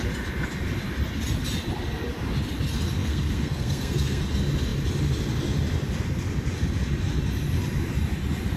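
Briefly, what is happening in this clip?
Freight cars of a long mixed freight train rolling past.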